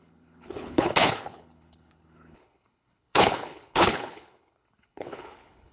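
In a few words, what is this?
gunshots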